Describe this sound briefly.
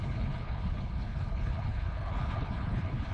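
Wind rushing over the camera microphone and road noise while riding a road bike at speed.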